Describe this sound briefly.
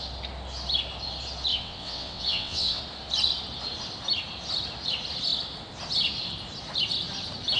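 Small birds chirping continuously in quick, high-pitched repeated notes, over a low steady hum.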